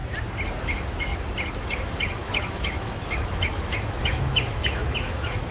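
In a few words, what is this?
bird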